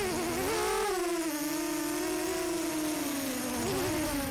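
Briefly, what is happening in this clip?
Brushless motors and propellers of a Storm SD250 FPV racing quadcopter whining as they follow the throttle, heard from the quad's own onboard camera. The pitch falls steeply as the throttle is cut.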